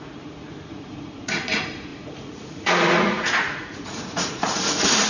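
Metal kitchenware knocking and clattering: a sharp knock about one and a half seconds in, a louder knock with a short metallic ring near three seconds, then a quick run of clattering near the end as pots and utensils below the stove bench are rummaged through.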